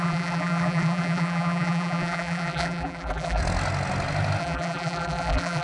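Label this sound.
tractor engine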